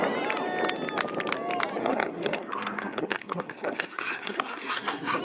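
Outdoor soccer match sound: players and spectators shouting and calling across the field, their high voices rising and falling, over a run of sharp clicks and knocks.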